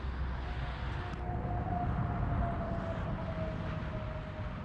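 Motorway traffic passing, with a vehicle's steady whine that swells and then slides slowly down in pitch as it goes by.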